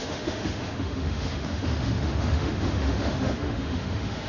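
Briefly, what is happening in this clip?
Double-stack intermodal freight train passing close by: steel wheels rumbling and clacking over the rail joints. The noise swells and eases several times as the well cars go past.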